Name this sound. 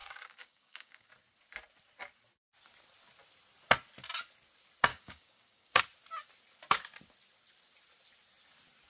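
knocking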